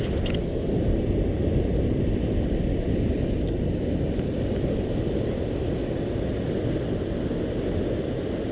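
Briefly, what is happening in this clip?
Steady low rumble of wind buffeting an action camera's microphone, with sea surf on a rocky shore underneath.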